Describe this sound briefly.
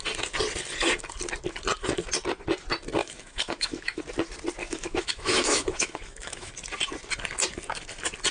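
Eating sounds: steamed chicken pulled apart by gloved hands and chewed, with many quick mouth clicks and smacks.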